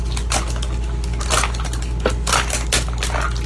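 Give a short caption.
Irregular plastic clicks and taps from fingers working at a plastic Poké Ball container to pry it open.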